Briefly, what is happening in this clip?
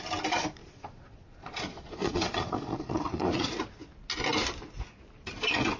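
Shovel digging into dry, crumbly earth.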